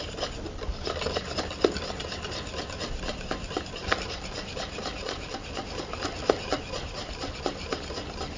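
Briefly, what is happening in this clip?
Wire whisk beating thick egg-yolk sabayon in a glass bowl: a steady run of rapid scraping clicks of the wires against the glass. Warm clarified butter is being slowly whisked in to emulsify a béarnaise sauce.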